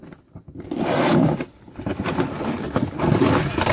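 Clear plastic blister tray and cardboard box rustling and crinkling as the tray is slid out of the figure's box, in two bouts: one about a second in and a longer one near the end.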